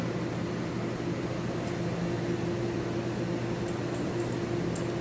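Steady hum of a TEMU2000 Puyuma electric multiple unit standing at the platform, its onboard equipment running with a few constant low tones. A few faint clicks come near the end.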